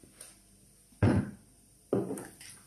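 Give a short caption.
Wooden spoon stirring liquid in a stainless steel pot: a string of short knocks and scrapes against the pot.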